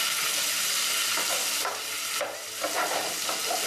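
Diced red potatoes sizzling steadily in rendered bacon fat over high heat, while a spatula stirs through them, scraping and knocking against the pan a few times.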